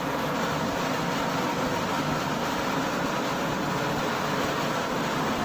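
Homemade dough mixer driven by a Maestro 0.5 HP single-phase electric motor, running with its bowl empty: a steady, loud machine hum and clatter. The noise comes from a mounting that is not yet fully bolted down, and the builder means to quiet it by adding more bolts.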